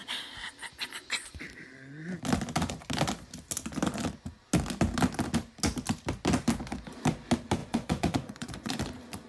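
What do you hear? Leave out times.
Toys being knocked against each other in a mock fight.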